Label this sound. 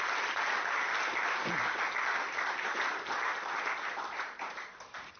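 applause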